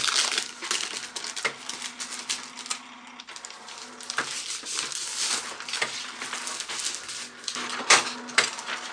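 Canon inkjet printer feeding and printing a large sheet of paper: a motor hum with repeated clicks and clatter from the paper feed and print mechanism, and the sharpest click about eight and a half seconds in. Paper rustles as the sheet is handled.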